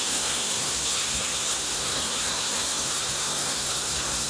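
Steady rushing and splashing of a small waterfall, a thin curtain of water dropping about 15 to 20 feet over a rock ledge into a pool.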